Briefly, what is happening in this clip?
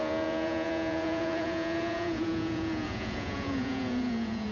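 Suzuki GSX-R600 inline-four engine at track speed with wind noise.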